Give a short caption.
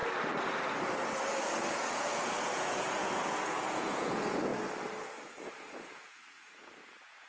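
Vintage bonneted coach driving past close by and pulling away.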